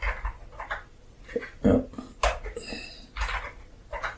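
Keystrokes on a Sinclair QL keyboard: soft, irregular key clicks as commands are typed.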